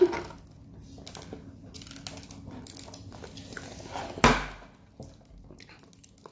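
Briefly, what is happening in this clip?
Children eating sprinkles off a plastic plate: many small clicks and crunches from fingers and chewing.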